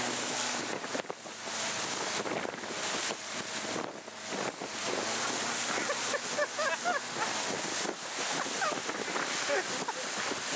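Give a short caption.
Strong wind buffeting the microphone in uneven gusts over rough sea water rushing and splashing.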